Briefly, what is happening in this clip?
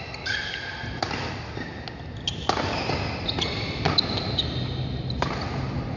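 Badminton doubles rally.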